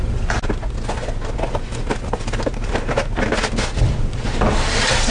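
Plastic shrink-wrap crinkling and tearing as a cardboard box is unwrapped and opened, with scattered handling clicks, a couple of dull bumps, and a longer tearing rustle near the end.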